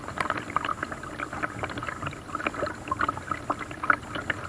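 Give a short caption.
Paddling a small boat on a lake: paddle blades dipping and water splashing and lapping against the hull in a steady, irregular patter of small splashes.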